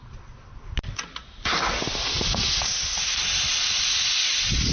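CO2 cartridge inflator hissing into a mountain bike tyre: a sudden start a little under two seconds in, then a steady hiss for about three seconds. A single click comes about a second in.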